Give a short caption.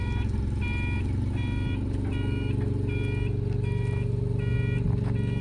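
Propane forklift engine running steadily while it moves a golf cart on its forks.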